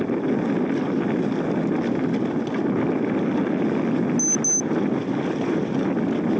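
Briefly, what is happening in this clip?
Steady rushing rumble of a boat under way on open water, with wind buffeting the microphone.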